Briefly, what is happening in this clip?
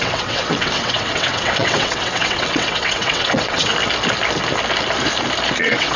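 Battered food deep-frying in an electric deep fryer's hot oil: a steady crackling sizzle, with a few short knocks as the stuck batch is worked loose from the bottom.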